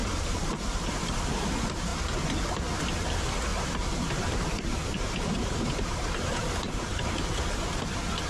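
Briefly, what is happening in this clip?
Puffing Billy narrow-gauge train running along the line, heard from the front: a steady low rumble with wind noise and faint scattered clicks.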